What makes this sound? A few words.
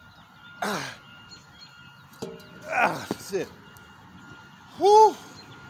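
grunting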